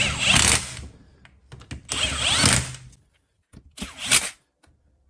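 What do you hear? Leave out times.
Cordless impact wrench snugging down the ring gear bolts on a differential carrier in a crisscross pattern.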